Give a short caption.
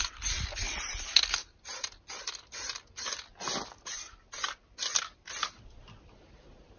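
Aerosol can of U-Pol acid etch primer spraying.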